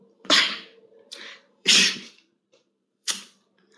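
A man's short, breathy huffs through mouth or nose, four of them. The first and third are the loudest. A faint steady hum runs underneath.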